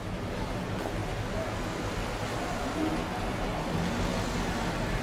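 City street ambience: a steady wash of traffic noise from the road beside the pavement, swelling slightly over the first second.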